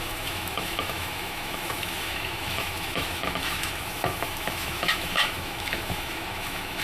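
Spaghetti stir-fry with chicken and vegetables sizzling in a hot pan as it is tossed and stirred with a silicone spatula, a steady sizzle broken by scattered sharp clicks.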